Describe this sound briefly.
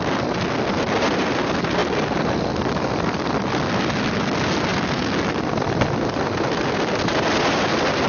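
Heavy wind buffeting the microphone from riding in an open-top dune buggy, with the buggy's engine and tyres running underneath. The sound is steady throughout.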